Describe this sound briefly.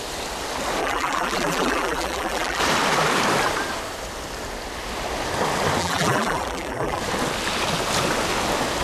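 Sea waves washing around close by.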